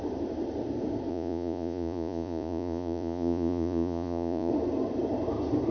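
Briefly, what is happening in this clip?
Steady low rumble of a moving train heard from inside an Italian Media Distanza passenger coach: wheels on the rails and running noise carried through the car body.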